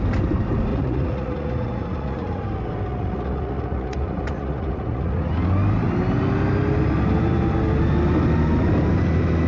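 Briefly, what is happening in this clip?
Neoplan N4426/3 Centroliner double-decker bus's Mercedes OM 501 LA V6 diesel and Voith Diwa 864.3E automatic gearbox, heard close up at the gearbox hatch.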